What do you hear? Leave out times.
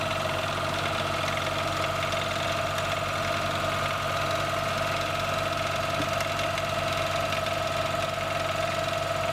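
Vibratory plow pulling irrigation pipe through the soil: its engine runs steadily under load with a constant rumble and a steady high whine.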